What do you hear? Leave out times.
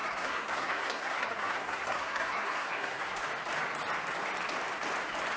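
Audience applause, a dense steady clapping that goes on throughout.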